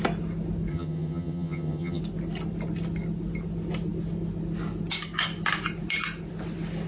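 Chopped garlic tipped from a small glass bowl into a pan of fish in spiced water: light ticks, then a quick cluster of glassy clinks from the bowl about five to six seconds in, over a steady low hum.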